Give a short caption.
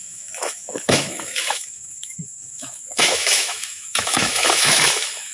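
Long-handled harvesting blade chopping into the frond bases of a young oil palm: a series of sharp, irregular cutting strikes.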